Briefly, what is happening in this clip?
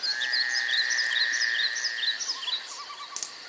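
Animal calls: a steady high insect-like drone under repeated trills and short chirps, with two long held whistle-like calls.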